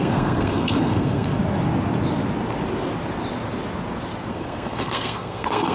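Pitcher's shoes scuffing on asphalt as he strides through a stickball delivery, then one sharp smack of the pitched ball just after five and a half seconds in, over faint bird chirps.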